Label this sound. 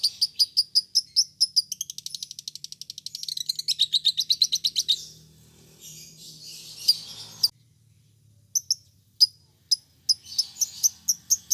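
lovebird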